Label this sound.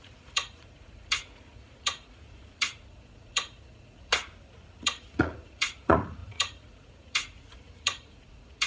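metronome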